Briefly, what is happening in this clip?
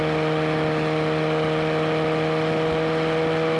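Fiat barchetta's 1.75-litre four-cylinder engine pulling hard under load, its note climbing slowly through the gears, heard from inside the open cockpit.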